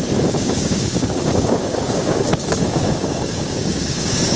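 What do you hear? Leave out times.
Engine running steadily under a constant low rumble.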